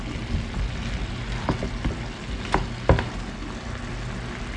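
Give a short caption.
Curry goat cooking with a steady sizzle in a metal frying pan while a wooden spatula stirs it, knocking and scraping against the pan at irregular moments.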